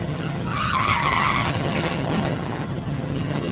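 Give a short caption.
Audi race car's engine heard from inside the cabin at racing speed.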